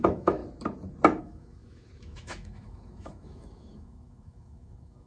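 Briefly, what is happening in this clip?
Irregular metal knocks and clunks of a starter solenoid being handled and clamped into a bench vise.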